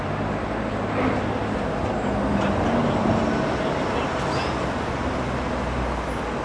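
Engine and road noise of an open-top double-decker bus, heard from its open upper deck while it drives along.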